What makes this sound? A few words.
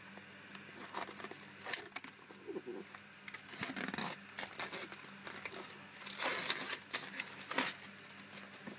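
plastic wrap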